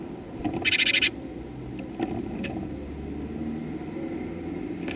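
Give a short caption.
Great tit at a seed feeder: short scratchy bursts.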